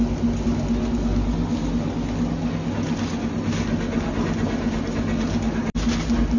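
Steady drone of bakery machinery: a low rumble with a constant hum on top, cutting out for an instant about five and a half seconds in. Faint crinkles of a plastic bread bag are heard over it.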